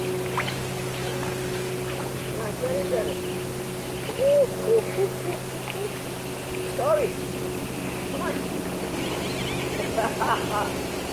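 A steady low motor hum, with a few faint, brief voice sounds over it around the middle and again near the end.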